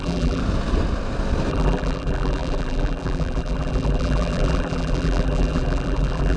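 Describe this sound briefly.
Motorcycle running steadily at highway speed, its engine note under heavy wind rush on the microphone.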